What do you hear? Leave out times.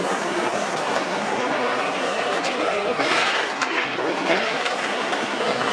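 Liebherr R960 demolition excavator's 250 kW diesel engine and hydraulics running steadily under load.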